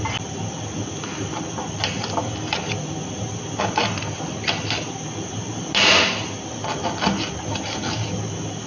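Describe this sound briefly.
Scattered light clicks and taps of hands handling onions and onion peel on a stone kitchen countertop.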